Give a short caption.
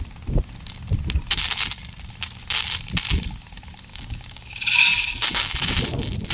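Netafim MegaNet rotating impact sprinkler running: a string of short, irregular ticks from the rotating head.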